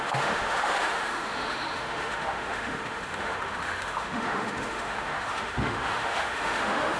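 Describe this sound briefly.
Pool water splashing and sloshing as a young polar bear swims and plays, over the steady splatter of a water jet falling into the pool.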